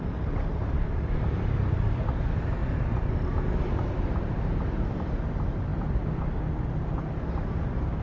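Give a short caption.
Motor scooter being ridden along a town street: its engine running steadily under a continuous rumble of road and traffic noise.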